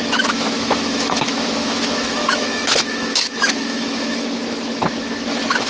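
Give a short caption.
MIG welder tack-welding steel sheet.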